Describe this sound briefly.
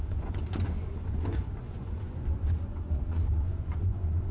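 Road and tyre noise inside the cabin of a moving Jaguar I-Pace electric car: a steady low rumble, with a faint whine that rises and falls in pitch now and then and a few sharp clicks.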